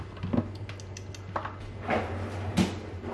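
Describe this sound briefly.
Ice cubes clinking and knocking in a plastic cup as an iced coffee is stirred with a straw, a run of sharp irregular clicks.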